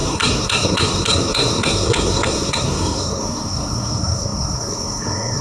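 Hand-held squirrel call worked in a quick, even series of about ten sharp barks, roughly three a second, stopping a little under three seconds in. A steady high drone of crickets or other insects runs underneath.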